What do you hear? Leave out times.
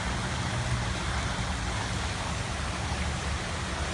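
Floodwater rushing steadily through a swollen drainage creek in a strong current, with a low uneven rumble underneath.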